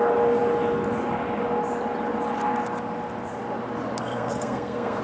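Red Meitetsu Seto Line 6000-series electric train approaching round a curve: a steady rumble with a held hum over it.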